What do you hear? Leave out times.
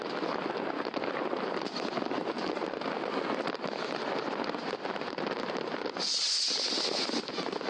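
Dense, continuous crackling and popping of many fireworks and firecrackers going off at once.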